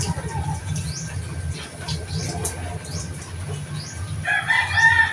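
A rooster crowing once near the end, over small birds chirping in short high notes.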